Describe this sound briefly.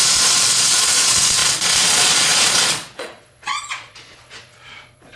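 MIG welder's arc laying a bead on a steel pipe.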